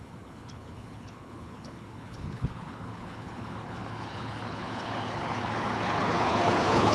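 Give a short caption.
A motor vehicle's engine passing by.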